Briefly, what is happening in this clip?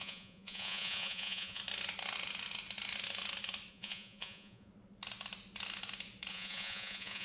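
Plastic toy fishing reel being cranked by hand.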